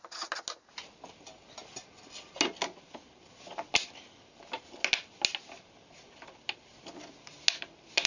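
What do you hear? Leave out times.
Hand sanding.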